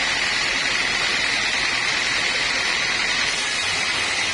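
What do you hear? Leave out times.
Band sawmill running steadily, its blade sawing lengthwise through a teak log.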